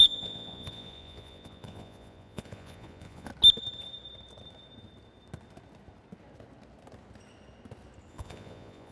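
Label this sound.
ball bounce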